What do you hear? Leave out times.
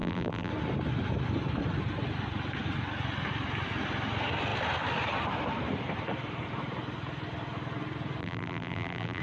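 Motorbike engine running steadily while riding along a road.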